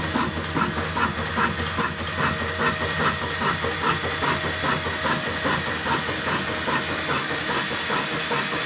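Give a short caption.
Mughal Nazir 22 hp desi diesel engine running steadily at close range, a fast, even clatter of strokes over a constant hiss.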